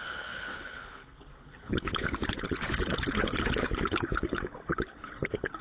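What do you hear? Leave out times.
Scuba diver breathing through a regulator. Long stretches of rushing, crackling exhaust bubbles alternate with three shorter, quieter inhalations, each a steady hiss with a faint whistle-like tone through the regulator.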